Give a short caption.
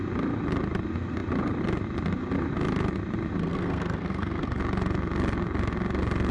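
Rotax 912 UL engine of a Chinook ultralight running steadily in flight, heard from the cockpit.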